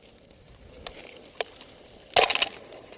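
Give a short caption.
Dry weeds and stalks rustling and crunching as someone pushes through dense brush on foot, in uneven swells, with scattered sharp snaps.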